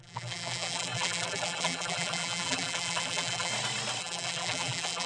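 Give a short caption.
Singer Model 237 sewing machine stitching a close zigzag with the stitch length turned down very fine, about 25 stitches per inch.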